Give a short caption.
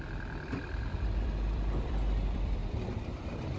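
Diesel engine of a light dump truck loaded with quarry sand, pulling away and driving up close.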